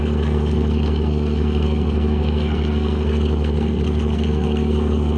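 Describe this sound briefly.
A ship's engine running steadily at an even speed: a loud, constant low drone with a fast, regular throb.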